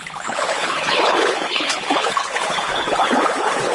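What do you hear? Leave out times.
Shallow stream water running and rippling, with irregular rustling and handling noise close to the microphone and a faint, high, steady whine that comes and goes.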